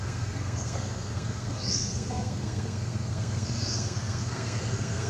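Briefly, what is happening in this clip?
Outdoor ambience.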